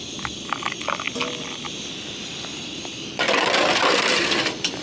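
Small clicks and taps of camp cooking gear being handled, then about a second of loud rustling noise starting about three seconds in, followed by a few more taps.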